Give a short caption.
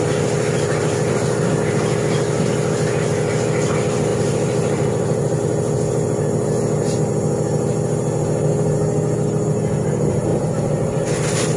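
Small electric motor humming steadily at an even pitch, with a deep hum under a higher steady tone.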